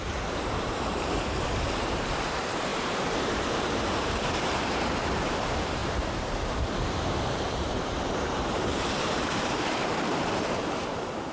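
Sea waves breaking and washing close by in choppy water, swelling louder twice, with wind rumbling on the microphone.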